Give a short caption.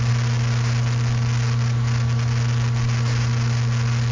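Steady electrical mains hum from a microphone recording with its noise suppression switched off, over a constant background hiss with faint crackle.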